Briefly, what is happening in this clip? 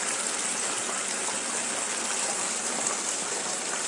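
Food cooking on a stovetop: a steady, even sizzling, bubbling hiss from a pan of fish stewing and a pot of dumplings and green bananas boiling.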